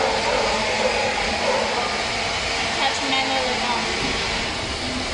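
Steady hum and rush of running factory machinery, even throughout, with faint voices in the background.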